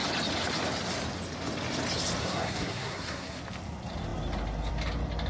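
Broken concrete rubble sliding and clattering out of a raised dump trailer bed in a continuous rattle of chunks knocking on steel and on each other. Underneath is a steady low motor hum that gets stronger about three and a half seconds in.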